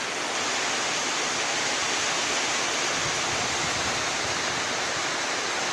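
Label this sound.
rain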